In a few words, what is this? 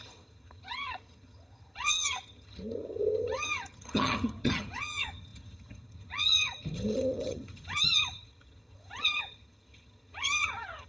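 kitten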